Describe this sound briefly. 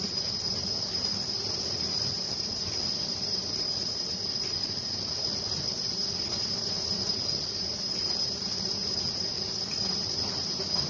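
Richpeace automatic sleeve-making machine running steadily: a constant high-pitched whine over an even mechanical hum.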